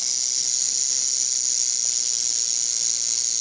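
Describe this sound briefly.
A rattlesnake's tail rattle buzzing.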